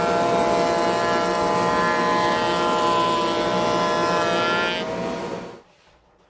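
Table-mounted router running at speed with a steady high whine while a cherry board is pushed past the bit, with the rush of the cut underneath; the sound fades out about four and a half to five and a half seconds in, leaving near silence.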